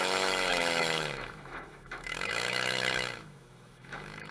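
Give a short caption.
Demolition derby car's engine idling steadily.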